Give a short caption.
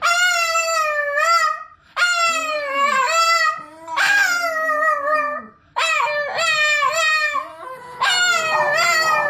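A Boston terrier howling.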